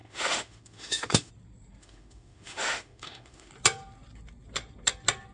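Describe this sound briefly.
Metal tools and brake parts clinking and clanking during a rear brake pad and rotor job.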